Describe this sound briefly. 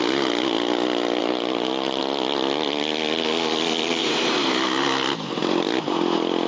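Small go-kart engines revving up and down over and over as the karts accelerate and lift off through the corners of an ice track, with a few abrupt breaks.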